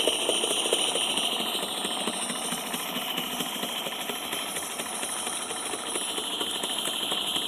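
Accucraft three-cylinder Shay model locomotive's engine running steadily on test, a rapid, even patter of exhaust beats and rod clatter over a steady hiss. Its cylinders and crank, which had seized, have just been freed by boiling them in hot vinegar.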